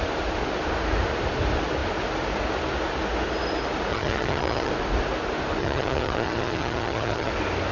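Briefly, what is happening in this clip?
Steady background hiss of an open microphone, with occasional faint low thumps and a few soft clicks.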